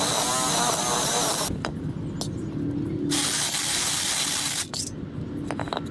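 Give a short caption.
Cordless drill boring a hole through a wooden board, in two runs.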